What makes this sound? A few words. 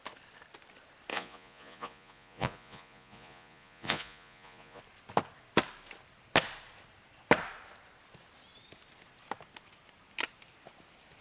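wood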